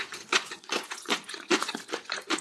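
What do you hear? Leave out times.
Spoon stirring thick curry into rice: quick wet squelching and scraping in long runs, broken by a few short pauses.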